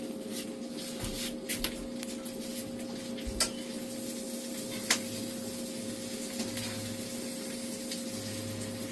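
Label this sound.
hum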